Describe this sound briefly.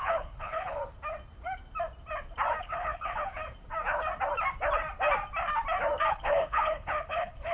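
Pack of beagles baying in full cry, many voices overlapping in a steady stream of short barks and bawls, the sound of hounds running a track.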